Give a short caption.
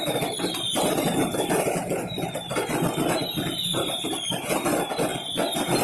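Street fireworks going off: high whistles, each falling in pitch and coming one after another, over dense crackling and popping bangs.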